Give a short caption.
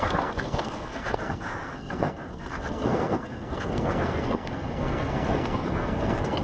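Wind rushing over the camera's microphone, with a downhill mountain bike's tyres rolling on loose dirt and the bike clattering over rough ground.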